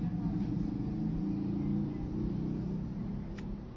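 Steady low rumble, with one sharp click about three and a half seconds in.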